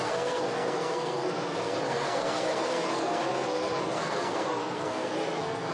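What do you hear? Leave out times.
Several sprint car engines running hard around the track, their pitch rising and falling as the cars go through the turns and pass.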